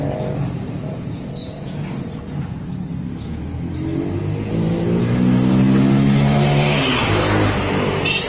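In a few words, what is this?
engine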